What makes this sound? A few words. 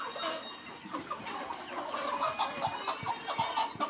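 chicken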